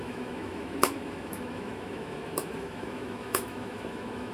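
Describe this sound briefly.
White cockatoo's beak crunching and snapping a wooden chew toy.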